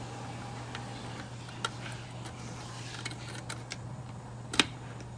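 Steady low hum from the running PC's power-supply fan, with a few sharp clicks, the clearest about one and a half and four and a half seconds in, as a USB plug is handled at the motherboard's rear ports.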